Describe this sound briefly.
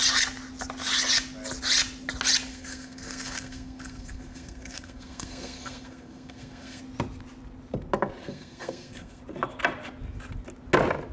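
A hammer driving wooden parting bead strips into a window frame's slots.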